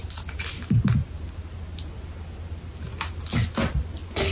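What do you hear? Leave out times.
Plastic icing piping bags crinkling and rustling as they are picked up and handled, in two spells of quick crackles.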